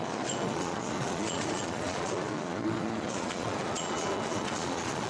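Steady din of a busy pinball hall full of machines being played. Sharp mechanical clicks and clacks come through it irregularly, with a few brief ringing tones.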